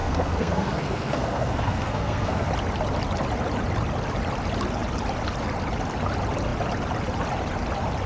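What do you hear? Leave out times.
Water running steadily, a continuous babbling rush.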